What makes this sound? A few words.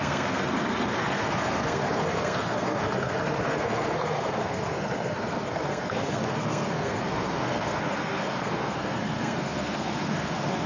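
motorcycles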